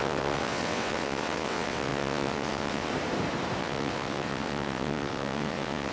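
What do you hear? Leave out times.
Surf breaking and washing up a beach, with wind buffeting the microphone.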